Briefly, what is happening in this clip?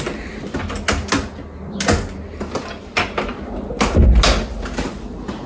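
Interior doors being shut.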